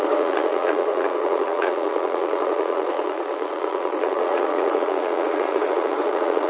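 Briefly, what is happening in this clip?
Diesel engine of a JCB backhoe loader running steadily while it digs and swings soil, with a few sharp knocks now and then.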